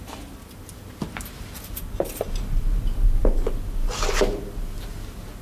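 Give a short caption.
Light footsteps and small clicks as a man walks across a carpeted room.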